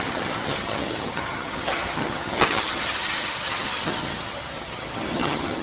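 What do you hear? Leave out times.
Automatic tray un-sleever machine running: a steady rushing noise with softer swishes and three sharp clacks.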